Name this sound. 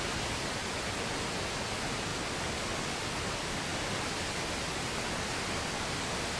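waterfall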